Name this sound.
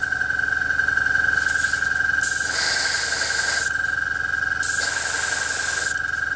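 airbrush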